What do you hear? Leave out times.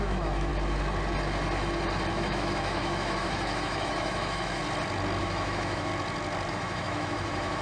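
Lagun vertical milling machine running steadily, its 3/8-inch carbide end mill turning at about 600 rpm and side-cutting a plate under the servo power feed.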